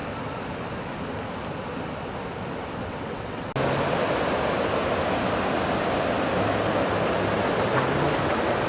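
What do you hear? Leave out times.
The Roaring River cascading over the boulders of the Alluvial Fan waterfall.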